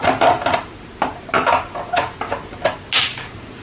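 Light, irregular clicks and knocks of the Pioneer A-445 amplifier's front panel being handled and worked at its clips, with a sharper click about three seconds in.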